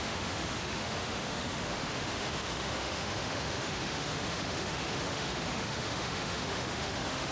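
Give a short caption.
Steady roar of Niagara's Horseshoe Falls and the rapids rushing to its brink: an unbroken wall of rushing water at an even level.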